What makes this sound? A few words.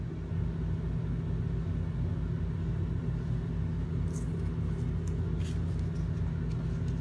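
hum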